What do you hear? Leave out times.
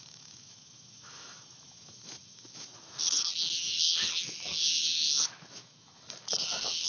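A cicada buzzing loudly and harshly as two dogs paw and nose at it, the distress buzz of a disturbed cicada: first in short bursts.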